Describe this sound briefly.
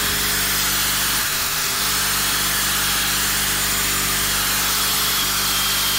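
Electric drill running steadily with a sanding pad attachment, wet-sanding a plastic headlight lens, over the steady hum of a running generator engine.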